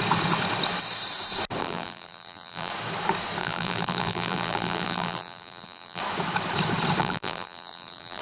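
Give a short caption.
Scuba diver breathing through a regulator underwater.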